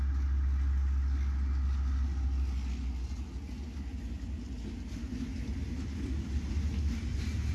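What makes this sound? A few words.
freight train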